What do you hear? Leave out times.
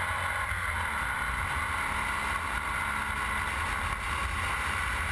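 Formula Vee race car's air-cooled Volkswagen flat-four engine running hard, heard from the cockpit. Its pitch rises and falls as the car accelerates, brakes and shifts through the corners.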